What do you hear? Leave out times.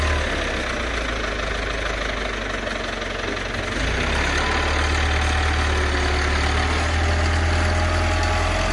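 Caterpillar 920 wheel loader's diesel engine working under load as it pushes and scoops compost, the engine note rising and falling.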